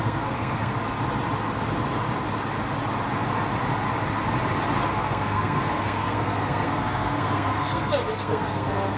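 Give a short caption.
Steady engine drone and tyre-on-road noise heard from inside a car driving at highway speed.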